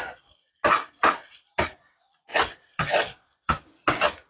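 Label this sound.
knife chopping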